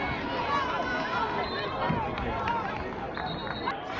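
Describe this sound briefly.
Football stadium crowd: many spectators talking over one another in a steady babble of voices, with no announcement or cheer standing out.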